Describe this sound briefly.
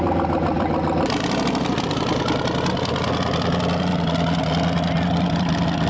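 Drag race car engines.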